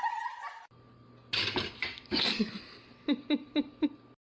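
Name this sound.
laughter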